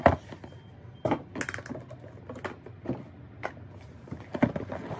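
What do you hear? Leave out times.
Handling sounds of an unboxing: a series of sharp knocks and taps as sandals and a cardboard shoebox are set down and moved on a wooden tabletop.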